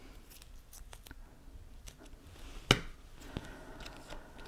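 Paper-craft handling: adhesive foam squares being peeled from their backing and pressed onto cardstock, a scatter of small ticks and faint crinkles, with one sharper click about three seconds in.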